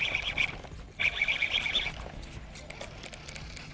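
Frog calling in short, pulsed trills, two of them about half a second apart, each under a second long.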